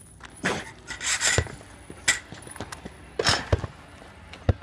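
Irregular scuffing and rubbing noises, a sharp click and a few dull thumps.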